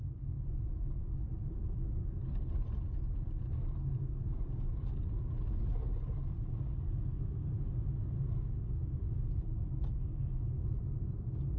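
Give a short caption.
A car driving along a city avenue, heard from inside the cabin: a steady low rumble of tyres on the road and the engine.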